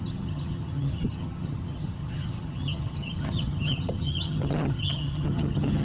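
Small birds chirping over and over in short high notes, with a single sharp knock about four and a half seconds in as a bat strikes a tossed baseball.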